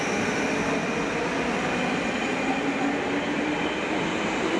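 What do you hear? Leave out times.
JR 201 series electric train accelerating away, its armature chopper control and traction motors giving a whine that rises slowly in pitch over the wheel and rail noise.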